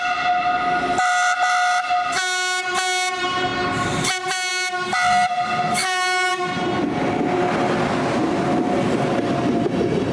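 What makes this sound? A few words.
train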